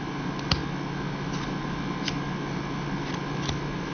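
Light clicks of cardboard trading cards being handled and set down on a stack, a handful of them, the sharpest just under a second in, over a steady low hum of room noise.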